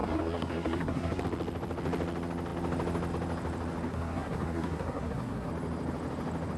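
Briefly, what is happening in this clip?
Helicopter running steadily with its rotor turning.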